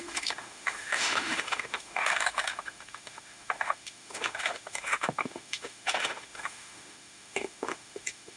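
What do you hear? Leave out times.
Scattered small plastic clicks and knocks as batteries are fitted into a battery-powered toy golf club and the toy is tried. No sound comes from the toy itself: it is dead even on fresh batteries.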